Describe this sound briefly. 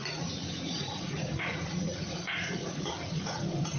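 A metal spatula and spoon scraping and clinking against an aluminium kadai as food is stirred and turned.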